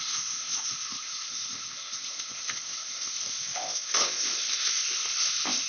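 Sliced onion, green chilli and capsicum sizzling in oil in a steel kadai. From about three and a half seconds in, a slotted steel spatula stirs and scrapes against the pan in a run of short strokes.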